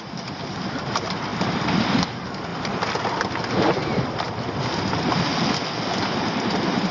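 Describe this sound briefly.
Wind on the microphone and sea around a small open boat.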